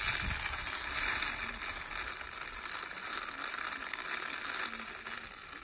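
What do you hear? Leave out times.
Acacia lasiocalyx seed being poured from a height through the wind to winnow out leaves and chaff: a steady hissing patter of small hard seeds falling.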